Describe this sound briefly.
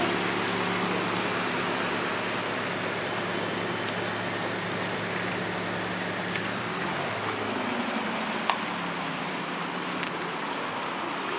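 Steady street background noise of traffic.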